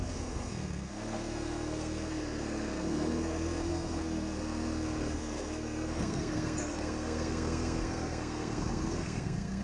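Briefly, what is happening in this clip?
1985 Honda ATC 125 three-wheeler's four-stroke single-cylinder engine running under way, its pitch climbing and dropping again and again as the throttle is opened and closed.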